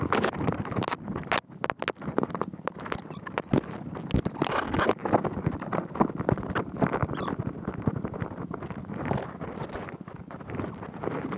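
Dry grass, reeds and branches crackling and scraping against a plastic whitewater kayak and the head-mounted camera, with irregular squeaks and snaps as the boat is forced through thick brush.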